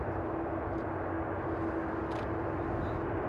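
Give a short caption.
Jet engines of an Air France Boeing 777-300ER, its GE90-115B turbofans at take-off power, heard as a steady rumbling noise with a steady hum running through it.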